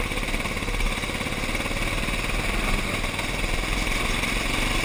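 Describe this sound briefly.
Racing kart's small engine running under load on a wet track, its pitch rising and falling through the corners, with a steady hiss of tyres throwing up water, heard from a camera on the kart.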